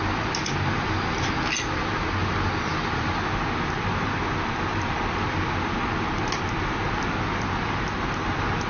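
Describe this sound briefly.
Steady room hiss with a few sharp clicks and many faint ticks from hands handling a key-fob remote's bare circuit board and pressing its push-button.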